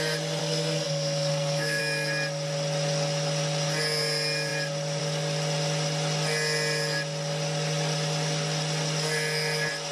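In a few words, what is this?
angle grinder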